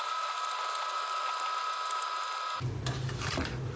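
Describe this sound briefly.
Chopped cabbage and carrot slices pattering and scraping out of a metal bowl onto a parchment-lined baking tray.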